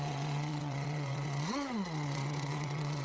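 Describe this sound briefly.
Small two-stroke gas engine of an RC race boat idling, revved in about eight short throttle blips that each rise and fall sharply in pitch.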